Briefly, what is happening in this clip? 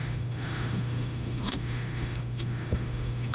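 Light, irregular clicks and small scrapes of fingers working a tiny metal retaining clip onto the shaft of a laptop fan motor, over a low steady hum.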